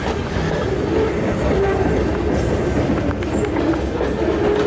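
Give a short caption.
A string of loaded covered hopper cars rolling past at track side: steady rumble of steel wheels on rail with continuous clickety-clack over the rail joints.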